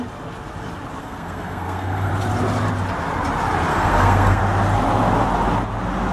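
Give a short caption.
Diesel semi trucks pulling double belly-dump gravel trailers drive past one after another, their engines running under load over steady road and tyre noise.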